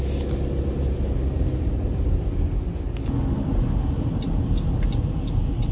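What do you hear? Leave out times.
Diesel engine of a Heil front-loader garbage truck on a Mack chassis pulling ahead and driving, heard from inside a following car: a loud low rumble whose pitch rises and shifts as it accelerates.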